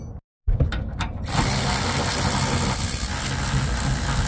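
Cordless electric ratchet running steadily, spinning a nut off. It starts a little under one and a half seconds in, after a few short clicks.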